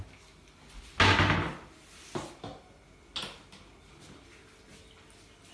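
A kitchen cupboard door shut with a bang about a second in, followed by a few lighter knocks and clicks as a plastic squeeze bottle is handled.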